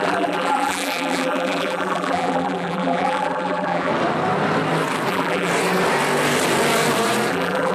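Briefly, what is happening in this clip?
Le Mans sports-prototype and GT race cars passing one after another, several engines overlapping. Their notes climb in pitch as they accelerate through the gears and drop on the downshifts. Each car going by close brings a brief loud rush of noise.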